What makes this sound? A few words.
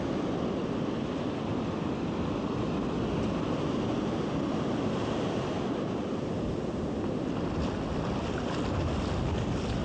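ocean waves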